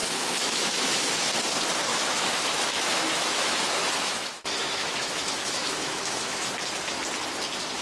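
Heavy monsoon rain falling steadily on leaves. It cuts out for an instant about halfway through, then carries on a little quieter.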